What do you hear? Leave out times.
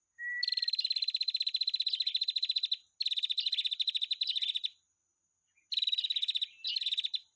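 Female prenjak (prinia) giving its long 'tir' trill, a rapid dry rattle high in pitch. It comes in bursts.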